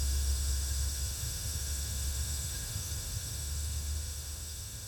Cerro Sombrero, Región de Magallanes y de la Antártica Chilena, Chile - storm log - gas meter box
gas meter box, wind (outside) SW 19 km/h
Cerro Sombrero was founded in 1958 as a residential and services centre for the national Petroleum Company (ENAP) in Tierra del Fuego.